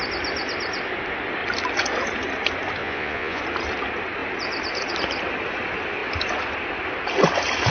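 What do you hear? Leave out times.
Steady rush of a flowing river.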